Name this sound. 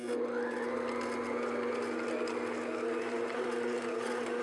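stand mixer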